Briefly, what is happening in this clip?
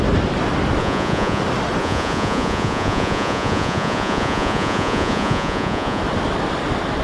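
Ocean surf breaking and washing over the rock ledges, a steady rush of churning water that swells a little louder late on.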